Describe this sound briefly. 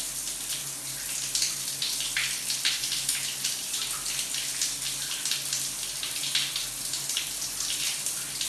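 Shower running: a steady hiss of falling water with frequent short spattering splashes.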